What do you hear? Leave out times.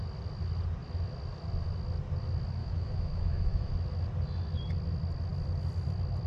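An insect trilling.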